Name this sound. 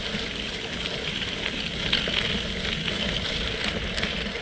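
bicycle tyres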